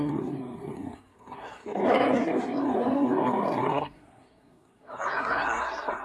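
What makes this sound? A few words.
cougar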